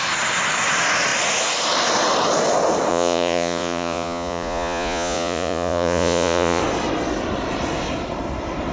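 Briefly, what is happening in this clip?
Behotec 220 model jet turbine of a 2.5 m Tomahawk Aviation Futura RC jet, on its takeoff run and climb-out.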